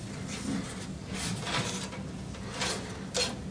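Stamped-metal motherboard I/O shield being pressed into the rear cutout of a PC case: a series of short scrapes and clicks, about six in all, as its edges rub and snap into place against the case's sheet metal.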